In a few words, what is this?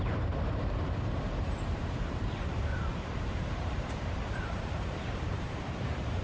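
ambience, bird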